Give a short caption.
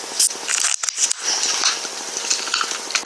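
Scattered sharp clicks and short snaps over a steady low hum.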